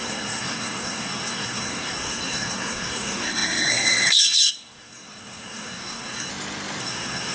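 A bird's call rising to two loud, short squawks about halfway through, over a steady background hum. Right after the squawks the background drops out abruptly and slowly fades back in.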